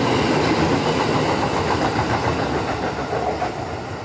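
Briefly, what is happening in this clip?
Kintetsu red-and-white electric train passing along the platform, its wheels clattering over the rail joints.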